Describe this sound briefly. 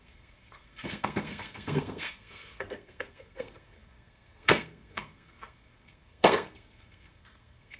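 Alignment pins being worked out of a fiberglass fuselage mold by hand.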